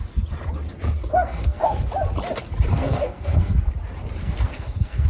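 A Podenco Orito Español hidden in dense brush gives a run of about six short whining yelps, each rising and falling, over a second or two, with twigs crackling around it.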